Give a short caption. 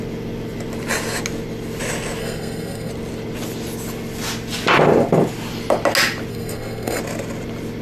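Scattered light clicks and knocks of a wooden strike block plane's parts being handled on a workbench: the steel iron and wooden wedge set into and tapped against the plane body, some in quick clusters. A steady low hum runs underneath.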